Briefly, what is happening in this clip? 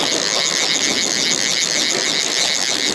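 A cicada singing.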